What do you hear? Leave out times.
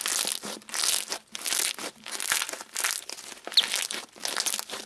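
Slime being squeezed and kneaded by hand, giving dense crackling and clicking.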